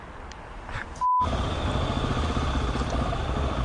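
A short beep about a second in, then a motorcycle riding through city traffic: a steady low engine rumble with wind noise on the onboard microphone.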